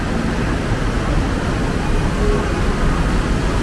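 Steady background din of a shopping mall, heaviest in the low range, with no distinct events standing out.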